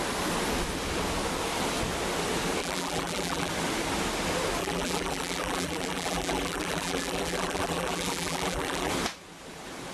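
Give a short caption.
Rushing water.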